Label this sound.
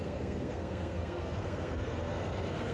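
vehicle engine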